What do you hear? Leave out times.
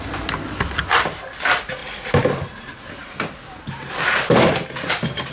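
Painted wooden hive parts knocking and clattering as they are handled and set against each other and the work table.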